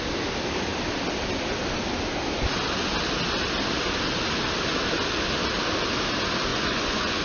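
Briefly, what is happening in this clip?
Small waterfall rushing steadily.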